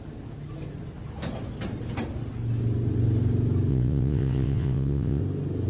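Motorcycle engine idling steadily, growing louder about two and a half seconds in. A few sharp knocks come about a second in.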